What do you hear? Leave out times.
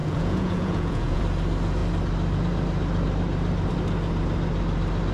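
Diesel engine of a loaded grain truck running while under way, its pitch dipping and climbing several times as it shifts and pulls. A faint high whistle rises and falls with the engine.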